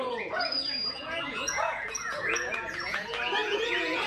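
White-rumped shama (murai batu) singing: a run of short, sharp whistled notes, some repeated in quick succession, over the chatter of a crowd of people.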